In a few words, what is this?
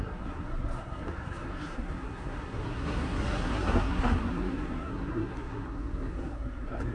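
street traffic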